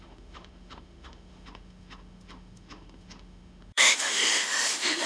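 Opossum chewing food from a dish: faint, quick clicks about four times a second over a low steady hum. About four seconds in, this cuts to a much louder rough, noisy sound.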